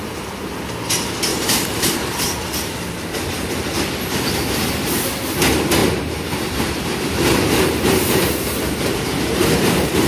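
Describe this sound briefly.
New York City Subway train pulling into an elevated station.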